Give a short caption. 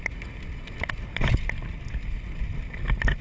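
Mountain bike ridden over a rough dirt trail: a steady low rumble of tyres and wind on the microphone, with the bike clattering and knocking over bumps and roots.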